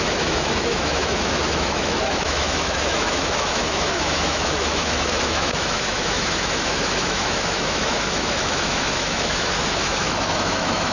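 Irrigation water gushing steadily from pump outlet pipes into a concrete channel. About nine and a half seconds in, this gives way to the steady hum of the stationary engines that drive the irrigation pumps by belts.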